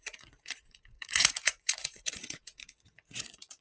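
Clear plastic packaging crinkling and being torn open by hand to free a small circuit board: irregular crackles, loudest in a burst about one and a half seconds in.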